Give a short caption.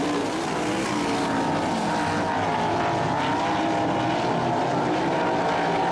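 Several winged sprint cars' V8 engines running at once in a race, their pitch rising and falling as the drivers lift and get back on the throttle through the turns.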